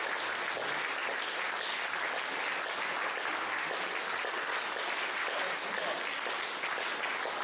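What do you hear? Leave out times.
Audience applauding.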